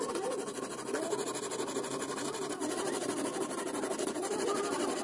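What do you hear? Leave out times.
A knife scraping and shaving wood from a wooden handle held in a bench vise, a continuous run of scraping over a steady hiss.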